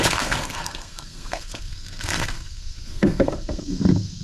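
Water splashing and sloshing against a kayak for about the first second, followed by several sharp knocks and clicks on the kayak.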